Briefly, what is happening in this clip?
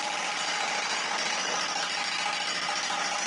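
Two electric demolition breakers, a 15 kg Hilti TE 1500 and a 30 kg DeWalt, hammering together without a break as their pointed chisels chip into concrete blocks.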